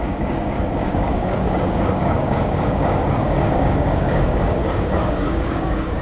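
Pakistan Railway passenger train running along the track, heard from on board: a steady noise of wheels and carriages on the rails.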